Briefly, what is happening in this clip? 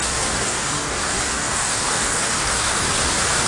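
Steady rush of wind and propeller noise on an onboard camera riding a Multiplex Cularis electric RC glider under power, with a faint high steady whine.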